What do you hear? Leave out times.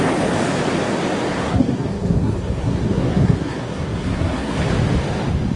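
Surf washing in over a sandy beach, with wind buffeting the microphone.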